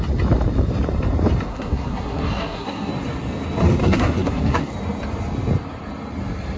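Caterpillar 950M wheel loader's diesel engine running under load as it plows snow, its steel plow and wing blade scraping over the road with scattered knocks. It is loudest as it passes about three and a half seconds in, then fades as it moves away.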